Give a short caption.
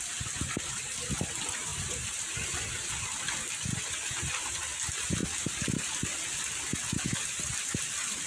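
Steady, even hiss of light rain falling on a garden, with scattered short soft thuds.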